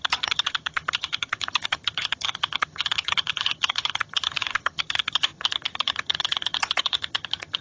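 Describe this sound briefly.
Fast, continuous typing on a Klein Mont Cervin custom mechanical keyboard with Kinetic Labs Candy Vanilla switches, keystrokes following one another in a dense stream.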